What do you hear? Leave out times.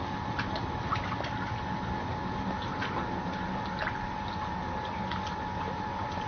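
Steady high whine over a low hum, with water sounds and scattered faint ticks.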